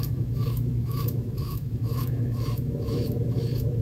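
A Bevel double-edge safety razor scraping through lathered stubble in short, faint strokes, about two to three a second, over a low steady hum.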